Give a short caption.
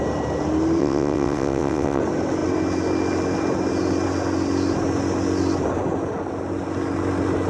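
Yamaha 9.9 hp four-stroke outboard running under way, a steady hum over a constant rush of wind and water.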